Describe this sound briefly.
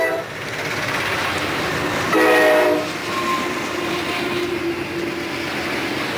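CSX diesel freight locomotive's air horn sounding one long blast, two short ones.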